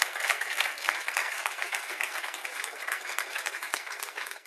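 Audience applauding, a dense clatter of many hands clapping, which cuts off abruptly near the end.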